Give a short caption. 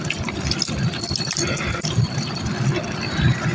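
Small wheels rolling over pavement with a low rumble, with light metallic jingling and scattered clicks throughout.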